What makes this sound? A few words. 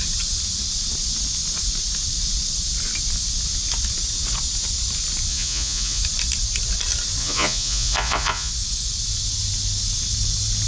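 crickets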